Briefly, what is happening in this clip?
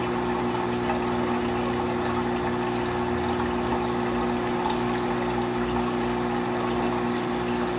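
Reef aquarium's pump and water circulation running: a steady hum with water moving over it, unchanging throughout.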